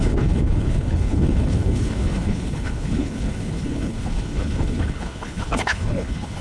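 Wind buffeting the microphone outdoors: a loud, uneven low rumble that eases off toward the end.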